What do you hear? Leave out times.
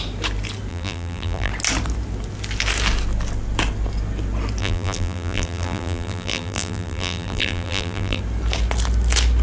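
A person eating close to the microphone, biting and chewing with many sharp, irregular mouth clicks.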